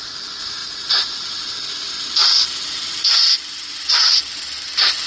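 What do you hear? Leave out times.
Sound-decoder steam locomotive effects from an N gauge Dapol Britannia model with DCC sound: exhaust chuffs that come quicker as the train pulls away.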